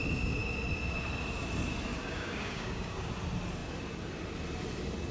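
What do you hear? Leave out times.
Sanyo Electric Railway electric trains running into a station.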